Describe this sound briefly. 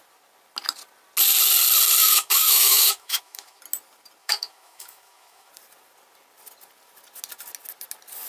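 Small electric blade grinder (stainless-steel spice and nut mill) grinding almonds, walnuts and sesame seeds, run in short pulses.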